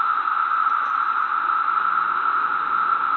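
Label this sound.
hiss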